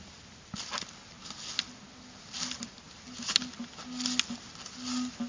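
Footsteps crunching through dry leaf litter, an irregular rustle about once or twice a second. From about halfway through come several short low beeps from a metal detector.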